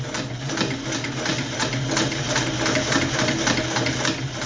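Vintage Sears Kenmore sewing machine stitching slowly through eight layers of heavy denim, run gently on the pedal: a steady motor hum with the needle punching through about four times a second.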